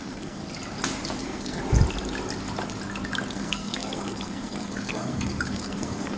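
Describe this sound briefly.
Aquarium filter return water trickling and splashing into the tank through a spray bar, faint and steady, with a low hum.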